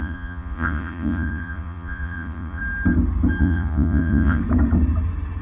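Rollback tow truck's reverse alarm beeping at a steady pace, about six beeps roughly 0.7 s apart, over the truck's engine running as it backs up. A couple of short metallic clanks come about a second in and again near the end of the beeping.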